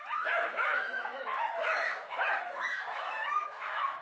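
Dogs barking repeatedly at a snake they are attacking, short sharp barks coming about twice a second.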